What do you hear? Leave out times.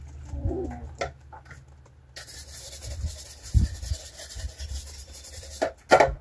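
Racing pigeons cooing.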